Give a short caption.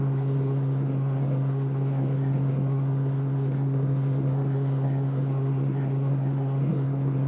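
Robinson R44 helicopter heard from inside the cabin, its six-cylinder piston engine and rotors running with a loud, steady drone and an unchanging low hum.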